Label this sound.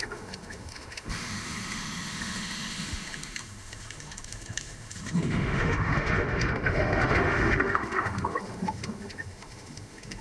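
scuba bubbles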